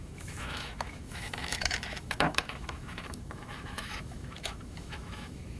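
Handling sounds: a thin cable rubbing and rustling as a rubber grommet is slid back along it, with scattered small clicks of metal DB9 connector parts, the sharpest around the middle.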